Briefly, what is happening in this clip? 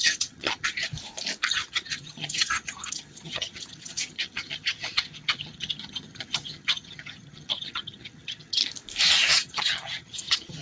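Close-up eating sounds: a bare hand scrunching and scooping a pile of dry fried strands and rice on a wooden board, crackling in clusters, with crunchy chewing between handfuls.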